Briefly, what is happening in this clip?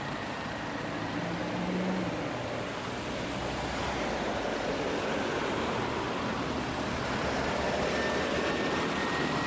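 Outdoor background noise.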